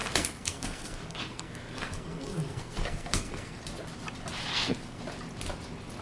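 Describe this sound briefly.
Dogs' claws clicking and tapping on a hard vinyl floor as several dogs shuffle about, in irregular scattered ticks.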